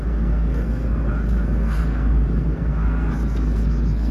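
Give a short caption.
A steady low rumble with no clear events in it.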